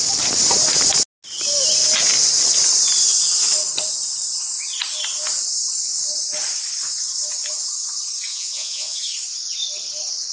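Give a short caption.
Steady high-pitched drone of insects, with faint short chirps scattered through it.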